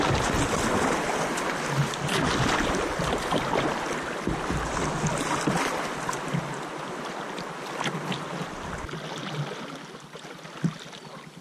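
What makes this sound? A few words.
birds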